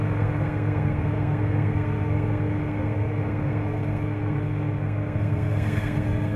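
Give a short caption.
New Holland FR 9080 self-propelled forage harvester running steadily under load while chopping sorghum: a loud, even engine and machinery drone that holds one pitch, with a deep rumble underneath.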